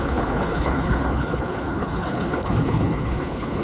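Kintetsu Nara Line electric train running at speed, heard from inside the carriage: a steady rumble of wheels on rail, with one faint click a little past halfway.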